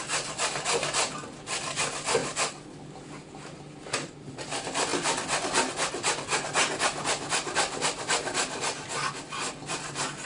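Peeled young zucchini being grated on the coarse side of a metal box grater: quick, rhythmic rasping strokes, with a short pause about two and a half seconds in.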